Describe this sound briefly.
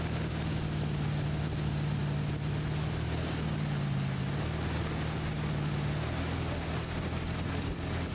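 Tow boat's engine running steadily at pulling speed, over a constant rush of wind and water.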